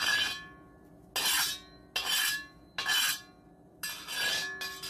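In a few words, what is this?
wok spatula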